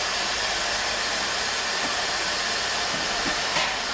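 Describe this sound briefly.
Steam locomotive 70 083, a small Bavarian Pt 2/3 tank engine, standing and hissing steam steadily and loudly, with two faint clicks.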